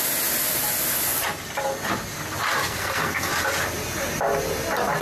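A steam locomotive letting off steam in a steady hiss that cuts off suddenly about a second in, followed by voices and a few clanks.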